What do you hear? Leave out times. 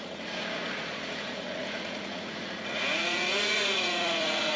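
Chainsaw running up in a dead tree, held at a steady low speed.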